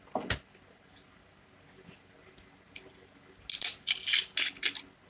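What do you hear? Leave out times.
A single knock.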